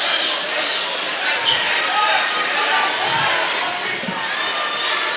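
A basketball being dribbled on a hardwood gym floor, with a steady murmur of crowd noise filling the gym.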